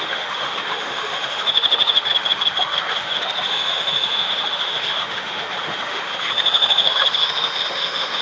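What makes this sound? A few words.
cricket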